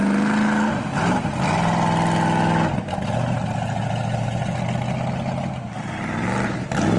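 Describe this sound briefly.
Mega mud truck's engine revving hard, its pitch climbing and dropping again and again with the throttle as it drives.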